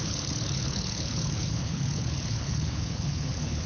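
Steady outdoor background noise: a constant low rumble with a continuous high hiss above it, no distinct events.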